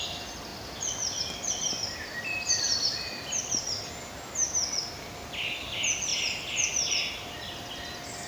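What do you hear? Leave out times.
Woodland birdsong: several small songbirds singing in short, high, repeated phrases throughout.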